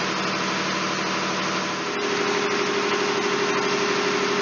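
Steady hum of engine-room machinery running, a diesel-engine drone over a hiss of noise. About halfway through, the hum shifts higher and gets a little louder, with a fast flutter.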